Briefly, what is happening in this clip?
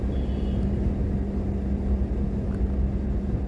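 A car driving along a city street, its engine and tyres making a steady low rumble with an engine hum.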